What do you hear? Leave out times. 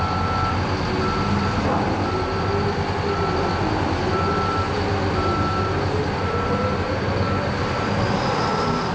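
Heavy forklift engines running while they pull a locomotive onto a flat car.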